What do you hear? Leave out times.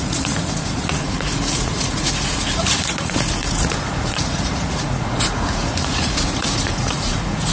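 Two small dogs play-fighting and scampering through dry leaf litter: scuffling and rustling with many scattered sharp crackles, and low indistinct voice-like sounds.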